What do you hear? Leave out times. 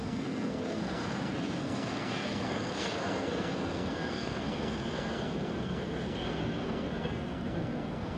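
Jet airliner's engines at takeoff power.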